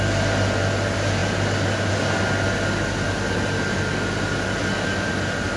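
Steady low mechanical hum of kitchen equipment, with a faint constant high-pitched whine over an even hiss.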